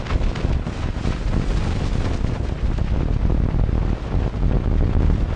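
Loud, continuous rough rumble and crackle from a film's optical soundtrack. The marks made on the film by mouth (licking, dribbling and spitting) cross into the soundtrack area, so the image itself is heard as noise.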